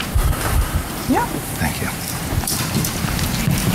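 Footsteps of hard-soled shoes on a wooden stage floor, an uneven run of soft footfalls, with a louder thump near the end as someone sits down in an armchair.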